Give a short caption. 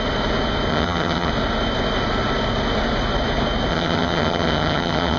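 Large diesel marine engine running in a barge's engine room.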